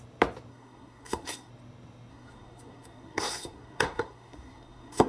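Kitchen clatter: about six sharp knocks and clinks of a knife and metal plate on a cutting board and counter, with a short scraping rustle midway.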